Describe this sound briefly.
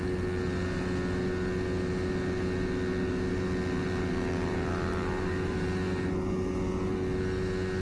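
Single-cylinder engine of a Honda Vario scooter running hard at high speed, holding one steady pitch with no rise or fall, as the automatic transmission keeps the revs constant.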